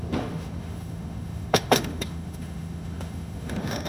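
Tableware clinking during a meal: two sharp clinks close together about two seconds in, then a lighter one, with softer handling sounds of food and dishes around them.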